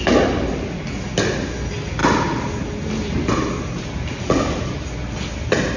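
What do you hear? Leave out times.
Pickleball paddles hitting a plastic pickleball back and forth in a long rally.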